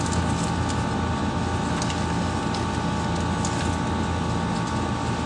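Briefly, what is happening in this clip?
Steady machine hum with a fixed whine, unchanging throughout, with scattered light clicks over it.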